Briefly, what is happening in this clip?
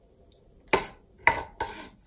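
Kitchen knife and hands knocking and scraping against a wooden cutting board and a metal bowl as sliced purple cabbage is cleared.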